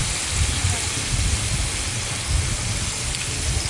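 Beef burger patties sizzling on a hot 17-inch Blackstone flat-top steel griddle: a steady, even hiss with a low rumble underneath.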